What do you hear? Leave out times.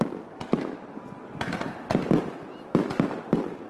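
Aerial firework shells bursting overhead: a dozen or more sharp bangs at uneven intervals, some coming in quick pairs.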